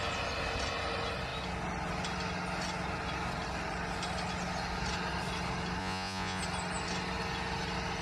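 An engine running steadily with an even hum, unchanging throughout, as the tractor pulls a cultivator through sand.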